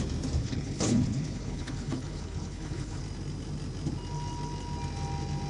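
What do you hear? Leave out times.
ThyssenKrupp traction lift car travelling down: a steady low hum from the moving car.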